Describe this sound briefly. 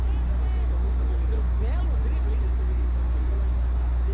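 Football match broadcast sound: a loud, steady low hum, with faint voices and crowd noise from the stadium over it.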